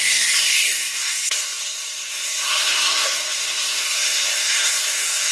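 Angle grinder cutting through a metal sliding-panel rail: a steady motor whine with a harsh grinding hiss. It eases off briefly about half a second in, with a sharp click, and bites in hard again from about two and a half seconds in.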